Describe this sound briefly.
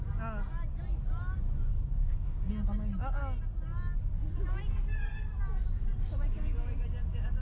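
Steady low rumble of a moving car, engine and road noise heard from inside the cabin, with short high-pitched voice sounds coming and going over it.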